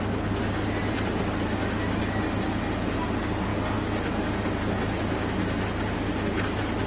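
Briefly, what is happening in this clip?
Graphite pencil rubbing and scratching on drawing paper in steady shading strokes, over a steady low hum.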